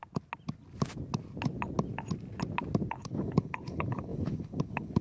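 Stone pestle pounding whole spice seeds in a stone mortar: a steady rhythm of sharp knocks, about three a second, each with a dull thud underneath.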